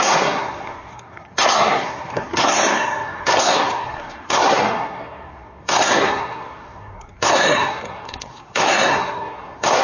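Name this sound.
pistol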